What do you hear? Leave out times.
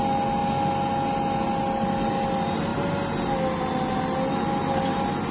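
JCB 3DX backhoe loader's diesel engine running steadily under work while loading gravel, with a steady whine on top that wavers slightly after the midpoint.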